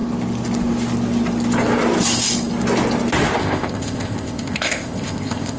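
A metal spoon scraping and clinking against a stainless steel pan of thick tomato gravy as a spoonful is scooped out to taste. There are a few short scrapes and clinks, about two, three and a half and five seconds in, over a steady low hum.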